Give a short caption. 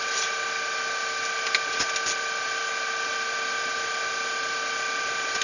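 Steady background hum made of several even tones.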